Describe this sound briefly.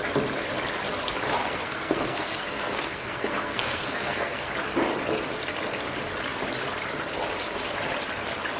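Semolina halwa bubbling and sizzling in hot ghee in a wok, slowly stirred with a wooden spoon, with scattered small pops. The ghee is separating out of the halwa and bubbling at the surface.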